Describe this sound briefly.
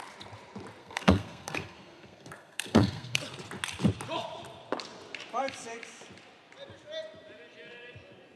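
Table tennis ball knocks.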